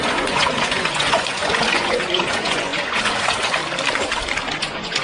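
Water trickling and splashing in a concrete fish tank crowded with young catfish, a steady running-water sound with many small splashes.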